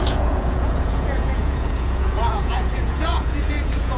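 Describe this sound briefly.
Semi truck's diesel engine idling, a steady low drone.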